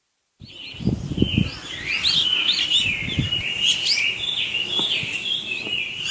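Small birds chirping and singing in a quick run of rising and falling notes, over outdoor ambience with a few low rumbles. It starts about half a second in, after a moment of silence.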